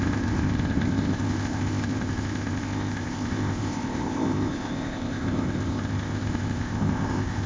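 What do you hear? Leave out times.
2008 Arctic Cat 650 H1 4x4 ATV's single-cylinder four-stroke engine running steadily while the quad is ridden slowly. Its note swells a little now and then with the throttle.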